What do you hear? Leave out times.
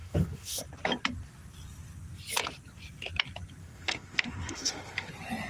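Irregular light clicks and knocks of metal parts being handled as conduit is fitted into a bolted clamp block.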